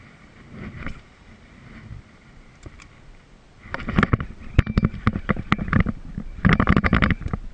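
A hand handling the camera close to its microphone. From about three and a half seconds in comes a dense, loud run of knocks, rubs and rumble, after a quieter start.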